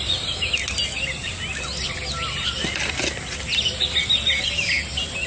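Small birds chirping and calling busily over a low steady rumble, broken by a few sharp clicks, the loudest about two and a half seconds in.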